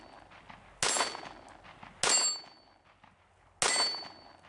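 Three shots from a PSA 5.7 Rock pistol firing 5.7x28mm steel-case rounds, spaced unevenly about a second and a half apart. Each crack is followed by a short metallic ring from a hit steel target.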